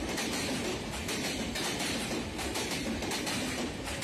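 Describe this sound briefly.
Bangladesh Railway passenger coaches passing at speed close by. There is a steady loud rumble and a rapid, irregular clatter of wheels over the rail joints.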